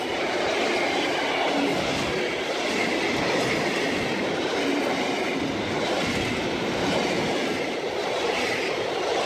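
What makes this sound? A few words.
freight train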